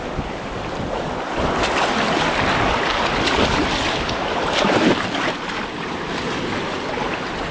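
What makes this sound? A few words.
wind and waves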